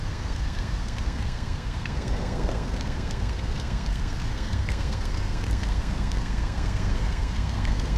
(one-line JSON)
{"date": "2021-08-30 18:14:00", "description": "18:14 Berlin, Alt-Friedrichsfelde, Dreiecksee - train junction, pond ambience", "latitude": "52.51", "longitude": "13.54", "altitude": "45", "timezone": "Europe/Berlin"}